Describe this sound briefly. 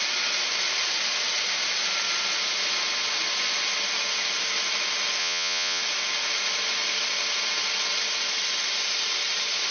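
Belt grinder running steadily at low speed, its abrasive belt grinding down a knife's solid polymer handle slowly enough to remove plastic without melting it.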